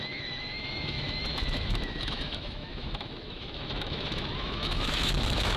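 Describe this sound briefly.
Wooden roller coaster train rumbling and clattering down the track, with wind buffeting the microphone.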